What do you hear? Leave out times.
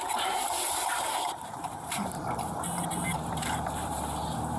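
Inside a police patrol car on the move.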